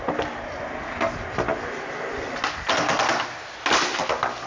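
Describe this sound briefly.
Skateboard wheels rolling on a hard, smooth surface, broken by repeated clacks and slaps of the board's tail and deck hitting the ground during tricks.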